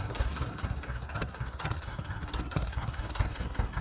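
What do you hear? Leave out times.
Ursus C-330M tractor's two-cylinder diesel engine running steadily under load while pulling a plough, with its firing pulses close and clear and the engine note shifting slightly a few times.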